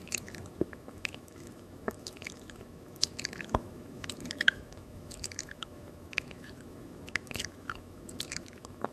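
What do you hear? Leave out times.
Close-miked ASMR mouth sounds.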